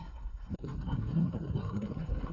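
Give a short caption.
Underwater sound of scuba divers: a low rumbling water noise with bubbling from exhaled regulator bubbles.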